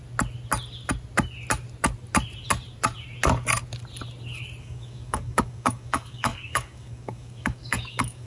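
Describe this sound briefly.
An edge tool chopping into a wooden spoon blank.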